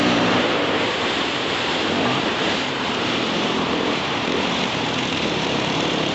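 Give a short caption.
Dirt bike engine heard close up from the rider's helmet, its pitch rising and falling again and again as it revs while riding, over a steady rushing noise of wind and the trail.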